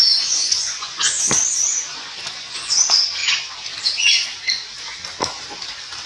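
Baby monkey squealing in short high-pitched bursts, several times over a few seconds, with a few sharp clicks in between.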